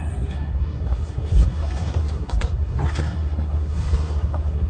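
Steady low rumble under scattered light clicks and knocks of things being handled in a truck cab, with a dull thump about one and a half seconds in.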